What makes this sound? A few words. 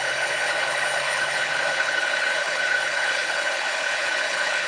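spindle motor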